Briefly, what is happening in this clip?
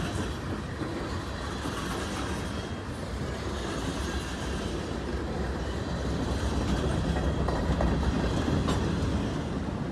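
Freight train cars rolling past: a steady rumble of steel wheels on the rails, with a few sharp clicks along the way.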